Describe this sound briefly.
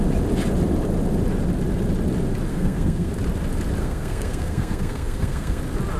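Thunderstorm: steady rain with rumbling thunder.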